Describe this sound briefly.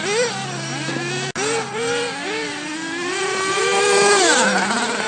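Small nitro engines of 1/8-scale RC buggies screaming as they race, their pitch rising and falling continuously with throttle and braking around the track, often two engines at once.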